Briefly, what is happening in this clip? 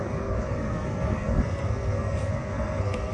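CTrain light-rail car running on the tracks, heard from inside the car: a steady low rumble with a constant hum, getting slightly louder as it goes.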